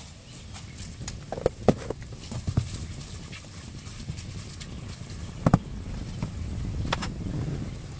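Kitchen handling sounds: a metal spoon clinking and scraping in a cooking pot and a plastic salt container being handled and put down on the counter, as scattered sharp knocks, the loudest a little before five and a half seconds in.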